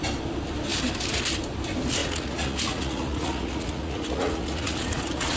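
Paper sandwich wrapper crinkling in several short rustles as a sandwich is folded and wrapped, over a steady low rumble.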